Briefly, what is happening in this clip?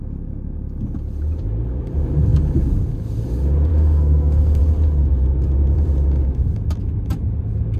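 Diesel all-wheel-drive vehicle driving, a steady low engine and road rumble.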